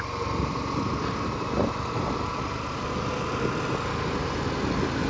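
Yamaha MT-15 single-cylinder motorcycle engine idling faintly and steadily while stopped.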